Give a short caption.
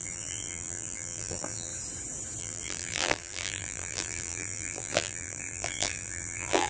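Steady, high-pitched buzzing of forest insects, with scattered sharp knocks and chops of a machete and wooden poles.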